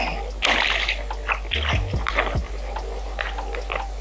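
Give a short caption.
Clicking, rattling and crinkling of fishing gear being handled in a small boat.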